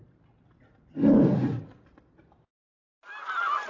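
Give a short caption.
A run of different animal calls, one clip after another.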